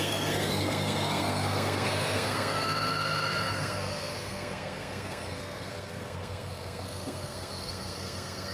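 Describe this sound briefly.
Radio-controlled monster truck's electric motor whining.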